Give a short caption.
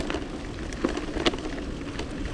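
Bafang BBS01 e-bike mid-drive motor whining at a steady pitch while riding down a muddy trail, over a hiss of tyres and mud spatter, with frequent sharp knocks and rattles from the bike jolting over the ground.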